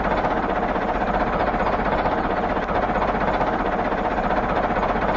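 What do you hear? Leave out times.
Small electric motor of a homemade toy tractor running steadily: an even whirring hum with one held whine, unchanging throughout.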